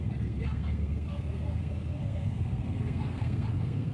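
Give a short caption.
Steady low rumble of dense, slow road traffic: motorcycle and car engines idling and creeping through a checkpoint queue.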